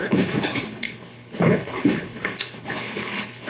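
A person chewing a sour yellow Lemonhead candy: irregular crunching and wet mouth noises, with one louder sound nearly one and a half seconds in.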